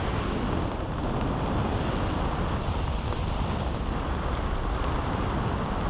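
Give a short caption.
Steady loud wind rushing over the camera microphone during a parachute canopy descent.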